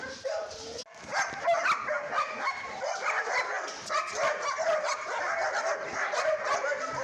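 Several kennelled dogs, German shepherds among them, barking and yelping together in a dense, overlapping racket. They are set off by one dog being let out of its pen. The din grows thick about a second in.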